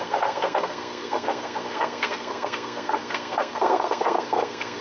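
Screwdriver driving a screw into a PCI Express card's bracket on a metal PC case: a run of small irregular clicks and ticks, with a short scrape about three and a half seconds in and a sharper click near the end.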